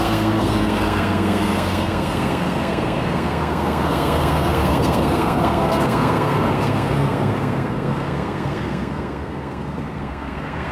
Next to the tracks, Traffic sound, the train passes by, Zoom H2n MS+XY
Yingge District, New Taipei City, Taiwan, 25 August, ~13:00